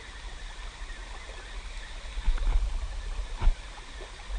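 Low, fluctuating rumble on an action camera's microphone while an angler reels in on a spinning reel with a bent rod. The rumble swells about two and a half seconds in, and there is a sharp knock about a second later.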